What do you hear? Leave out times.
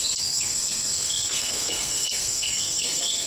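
Insects buzzing steadily at a high pitch, with short bird chirps now and then and scattered sharp clicks and knocks.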